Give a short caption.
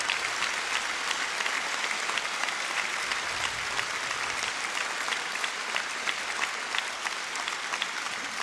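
Large audience applauding: a dense, steady wash of many hands clapping.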